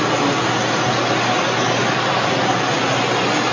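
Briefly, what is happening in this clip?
Oil press machine running with a steady mechanical hum and noise that does not change.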